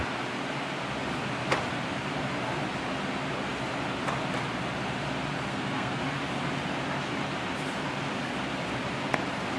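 Steady even hiss of room noise, broken by three brief sharp knocks, the loudest a little under two seconds in.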